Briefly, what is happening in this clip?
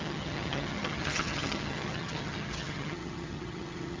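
Tractor-mounted hydraulic pole chainsaw (Limbsaw) cutting through tree limbs, running with a steady whine over the compact tractor's engine.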